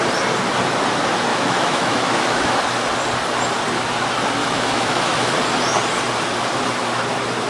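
Steady seaside ambience: an even rushing noise of surf on the rocky shore below, with a couple of faint, brief high bird chirps.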